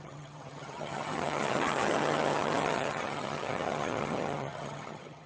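Ocean waves breaking on a beach. One wave swells up about half a second in, peaks, and washes back, and the sound fades out at the end.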